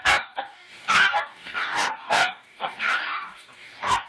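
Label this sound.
dog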